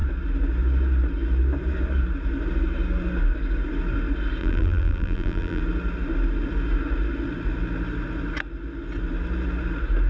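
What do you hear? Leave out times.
Off-road 4x4's engine running at low speed as it crawls over a rocky track, the pitch shifting with the throttle.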